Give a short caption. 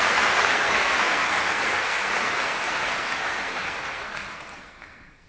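A concert hall audience applauding.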